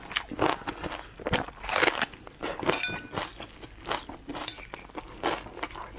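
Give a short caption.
Close-up eating sounds: wet chewing and lip-smacking clicks as soft filled rolls are chewed, irregular and continuous.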